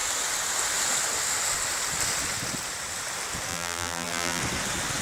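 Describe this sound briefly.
Small sea waves breaking and washing over rocks, with wind rumbling on the microphone.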